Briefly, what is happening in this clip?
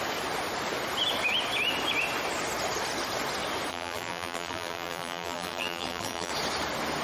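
Steady rushing of a waterfall.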